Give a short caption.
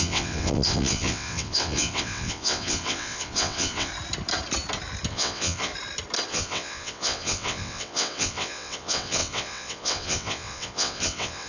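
10 hp Canadian Fairbanks Morse stationary engine running, with a rapid, even clicking and knocking.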